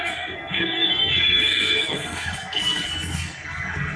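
Chalk squeaking on a chalkboard while writing: high-pitched squeals in short stretches, the loudest from about one to two seconds in, with a brief one near the end.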